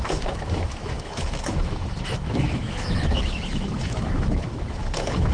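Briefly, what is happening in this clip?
Wind buffeting the microphone over the sea noise around a small boat, a steady low rumble with a few sharp knocks.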